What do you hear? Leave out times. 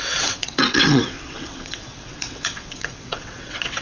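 Close-up eating sounds: cooked mussel shells clicking as they are pried apart by hand, with chewing in between.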